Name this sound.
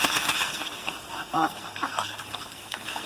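duck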